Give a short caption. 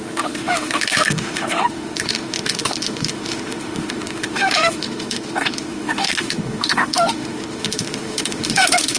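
Clicks and knocks of the plastic parts of an electric fan's base being handled and fitted together, with short squeaks a few times, over a steady low hum.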